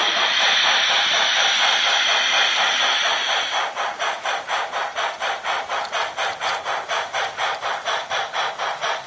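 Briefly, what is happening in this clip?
H0 model steam locomotive's sound decoder: a steady hiss of steam.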